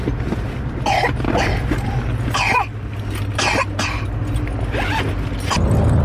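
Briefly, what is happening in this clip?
Rustling, clicks and knocks of bags and gear being handled inside a car, over a steady low hum.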